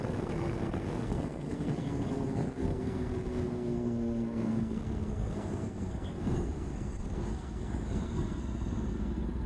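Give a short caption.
Kawasaki Ninja ZX-10R's inline-four engine running hard at expressway speed, with heavy wind rush over the helmet microphone.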